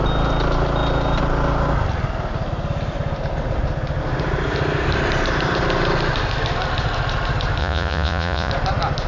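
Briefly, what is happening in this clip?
Motor scooter engine running as the scooter rolls slowly.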